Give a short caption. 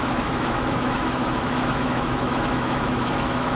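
Loud, steady rush of blizzard wind and blowing snow with a constant low hum, as an electric commuter train passes along the snow-covered line.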